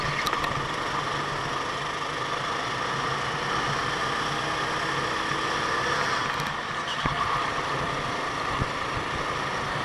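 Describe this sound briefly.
Go-kart engine running continuously, its note shifting a little up and down, with a few brief clicks.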